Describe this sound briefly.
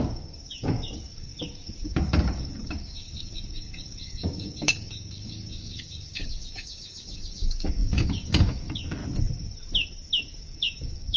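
Steady high-pitched insect drone of two constant tones.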